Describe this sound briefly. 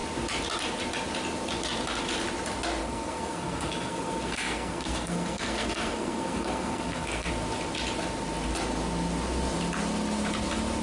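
Computer keyboard typing: faint, irregular keystroke clicks in short runs and single taps, over a faint steady hum.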